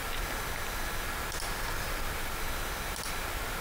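A few faint computer mouse clicks against near silence: room tone.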